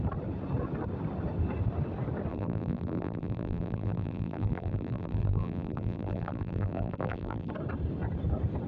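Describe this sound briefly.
Wind buffeting the microphone over the running engine of a Honda motorcycle ridden at speed.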